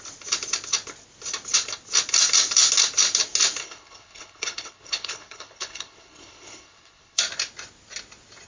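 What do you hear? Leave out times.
Metal nuts being threaded by hand onto the threaded rods on top of a bottle-jack press: small metallic clicks and rattles.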